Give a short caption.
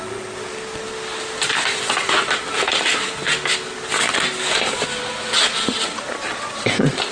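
Irregular clusters of dry rustling and crackling clicks, coming in bursts with short pauses between them.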